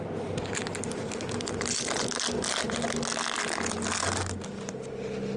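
Crinkling and tearing of a foil trading-card pack wrapper being handled and opened, a burst of quick crackles in the middle of the stretch that then dies down.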